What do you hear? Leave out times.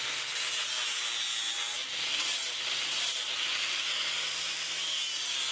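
DeWalt angle grinder with a flap disc running continuously as it grinds and shapes birch wood. Its motor whine rises and falls in pitch as the disc is pressed into the wood and eased off.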